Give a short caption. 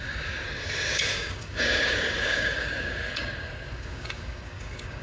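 A few faint metallic clicks and taps as a steel handbrake-cable fitting is handled and held against a car frame, over a steady low hum.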